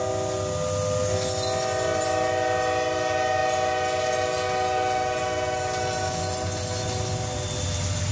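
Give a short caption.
Norfolk Southern freight train passing, with a steady low rumble and wheels clicking over the rails.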